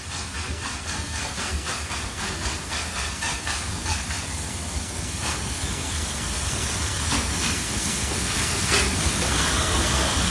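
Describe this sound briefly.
Steam locomotive 46233 Duchess of Sutherland, an LMS Princess Coronation Pacific, running into the platform and passing close by: a steady hiss of steam over a fast regular beat, growing louder as the engine draws level.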